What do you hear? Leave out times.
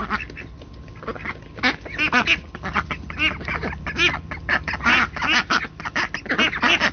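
A flock of domestic ducks quacking and chattering continuously, many short calls overlapping, as they crowd around a hand offering food.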